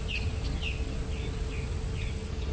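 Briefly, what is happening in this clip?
Wetland ambience: a bird calling in a run of short, falling chirps, over a steady high insect whine and a low background rumble.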